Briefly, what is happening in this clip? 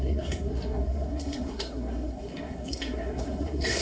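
Soft eating sounds of black-bean-sauce instant noodles: light chopstick clicks and wet mouth sounds.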